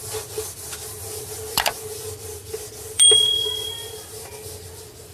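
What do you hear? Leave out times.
A whiteboard eraser rubbing back and forth across a whiteboard, wiping off marker writing.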